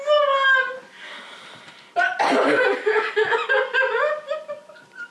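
A woman in a fit of laughter: pulsing high laughs, a quieter breathy gasp about half a second in, then a louder outburst of laughter about two seconds in that trails away.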